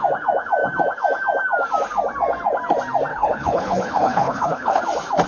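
Police cruiser siren in a fast yelp, about six rapid falling sweeps a second. A second, slower wailing siren tone glides up and down beneath it during a pursuit.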